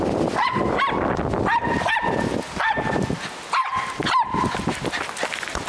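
Small terrier barking in short, high barks, about seven of them, several in quick pairs, excited play barking.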